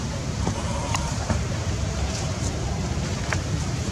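Steady low outdoor rumble, with a few faint, short high squeaks and one sharp click about a second in.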